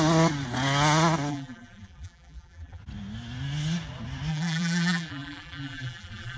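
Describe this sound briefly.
2022 KTM 150 SX two-stroke dirt bike accelerating through the gears, its pitch climbing and dropping back with each shift again and again.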